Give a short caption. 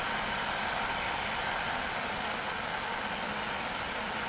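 Livestock feed chopping machine running steadily under load, cutting forage and throwing the chopped material out of its chute.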